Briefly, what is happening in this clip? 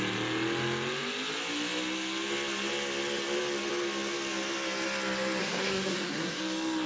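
Modified 4x4 pulling trucks' engines, breathing through open exhaust stacks, running at full power under the load of the pulling sled. The first engine rises quickly to high revs and holds there.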